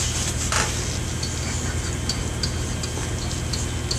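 Stylus tapping and scratching on an interactive whiteboard screen while writing: a knock about a second in, then light irregular ticks about twice a second, over a low steady room hum.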